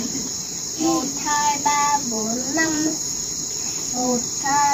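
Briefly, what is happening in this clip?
Steady, high-pitched insect chorus.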